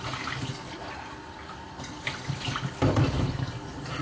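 Kitchen tap running faintly as a bowl is rinsed in the sink, with a few clicks and one sharp knock about three seconds in.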